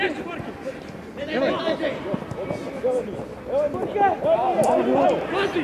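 Speech: a man's voice talking, sparse at first and more continuous from about one and a half seconds in.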